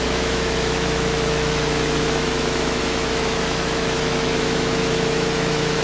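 Steady hiss with a low hum and a constant mid-pitched tone, unchanging throughout, with no other sounds: the noise floor of a soundless film transfer.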